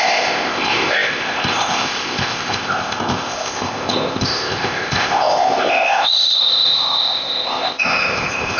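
Basketball bouncing and hitting the gym floor during play, with players' voices echoing in a large hall. A steady high tone sounds for about a second and a half past the middle.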